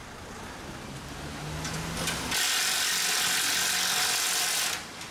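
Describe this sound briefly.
Steel motorcycle shipping crate being knocked apart with a hammer: a series of sharp metal bangs and clanks, one ringing briefly, over steady rain.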